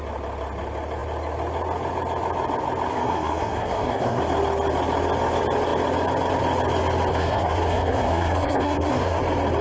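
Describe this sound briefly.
An M816 6x6 military wrecker's six-cylinder Cummins diesel engine running.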